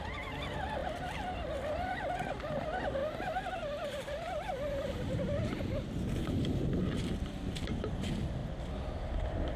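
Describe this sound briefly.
Small electric RC rock crawler working its motor and gears, a whine that rises and falls with the throttle as it climbs over logs.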